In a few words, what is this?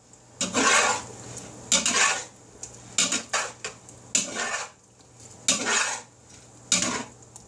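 spatula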